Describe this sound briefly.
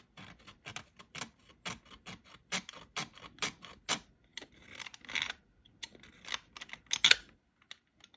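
A hand tool scratching along a plastic model car body in quick, repeated short strokes.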